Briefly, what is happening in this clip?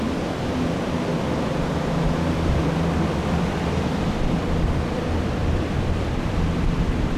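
Steady whooshing hum of water-damage drying equipment, axial air movers and dehumidifiers, running to dry out a flooded building, with a low hum underneath.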